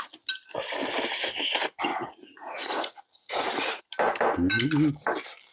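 People eating hot dumpling hot pot with chopsticks: several short hissing slurps of hot food, then chopsticks and spoons clicking and clinking on bowls and dishes. A short hummed voice sounds about four and a half seconds in.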